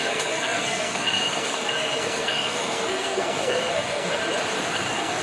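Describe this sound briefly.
Model trains running on the layout's track: a steady whir and rattle of wheels and motors, with faint short high-pitched tones coming and going.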